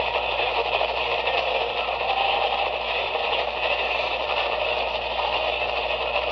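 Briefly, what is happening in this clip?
AM radio reception from a portable receiver's small speaker: a steady hiss and crackle of static carrying a weak distant station, heard while listening for DX on 1430 kHz with the strong local nulled.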